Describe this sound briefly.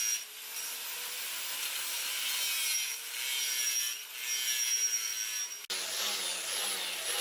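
Hand-held electric angle grinder with an abrasive disc grinding a steel axe head, the motor's whine wavering in pitch as the disc bears on the metal.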